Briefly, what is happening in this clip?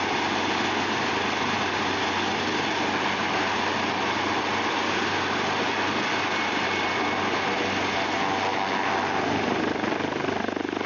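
AgustaWestland AW139 helicopter with its twin turboshaft engines and rotor running steadily.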